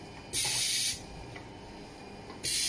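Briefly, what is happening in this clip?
Pneumatic press of a ZJ-50 blister-to-card heat-sealing machine cycling.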